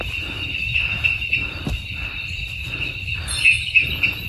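Night insects chirping in a steady chorus, with hikers' footsteps on a forest trail; a few louder, sharper chirps stand out about three and a half seconds in.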